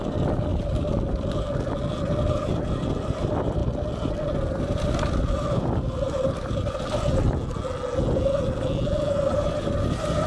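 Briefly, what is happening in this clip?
Sur-Ron Light Bee X electric dirt bike riding hard on a dirt trail: a steady motor and drivetrain whine that rises and dips with speed, over wind buffeting on the microphone and tyre rumble.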